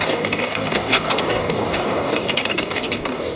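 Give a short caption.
Gas E-Z-GO golf cart engine running at a steady pace while the cart is driven, a low hum with many irregular clicks and rattles over it.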